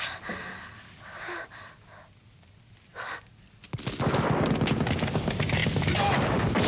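A man's strained gasps and grunts as he struggles against his bonds, then from about three and a half seconds in, a rapid burst of automatic gunfire, with a louder crash near the end.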